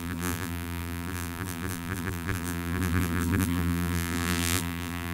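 Pencil writing on paper in a workbook: a run of short scratchy strokes and taps, with one longer scratch about four and a half seconds in.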